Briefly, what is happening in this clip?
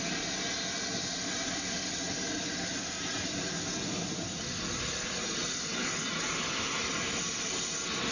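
Two double-headed steam Pacifics, BR Standard Class 7 No. 70000 Britannia leading rebuilt Bulleid West Country No. 34046 Braunton, working a passenger train as they draw closer. There is a steady, loud hiss of exhaust and escaping steam.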